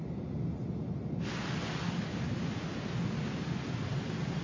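FM radio tuned to an empty frequency: a low steady drone, then about a second and a half in a loud static hiss as the tuner moves off-station and finds no signal.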